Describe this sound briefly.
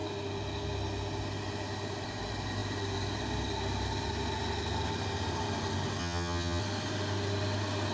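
Diesel engine of a heavy tanker truck labouring up a steep climb, growing steadily louder as the truck approaches and passes.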